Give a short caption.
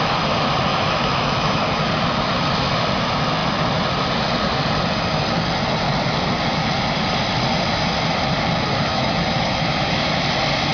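Military fast-jet engines running steadily on the runway: a loud, even jet roar with a faint steady whine in it that holds at the same level throughout.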